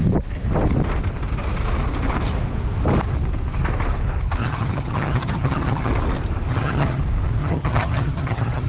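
Wind rushing over the rider's camera microphone on a fast downhill mountain-bike run, with tyres rolling over the trail and repeated knocks and rattles from the bike over rough ground.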